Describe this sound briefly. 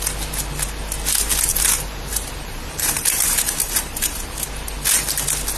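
A 3x3 speedcube being turned rapidly by hand: quick, uneven runs of plastic clicks and clacks as the layers snap around.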